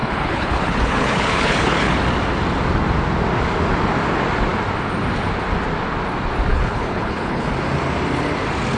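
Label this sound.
siren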